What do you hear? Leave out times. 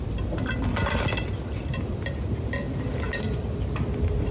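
A Quaker parrot bathing in a shallow glass bowl: faint scattered drips, small splashes and clinks against the glass.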